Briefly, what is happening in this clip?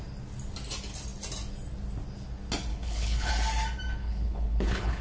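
Large aluminium pot of basmati rice at a rolling boil on a gas stove, with a steady low rumble. A spoon stirs the rice and knocks against the pot a few times.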